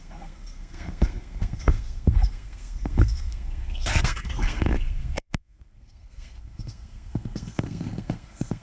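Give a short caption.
Wind rumbling on the microphone, with rustling and crackling of leaves and twigs brushed close by, in many short bursts.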